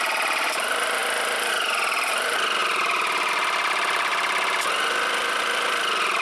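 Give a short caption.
12 V car tyre compressor running steadily on its test after reassembly, its small electric motor driving the piston: the repaired compressor is pumping again. A whine in the running sound slides down in pitch over and over.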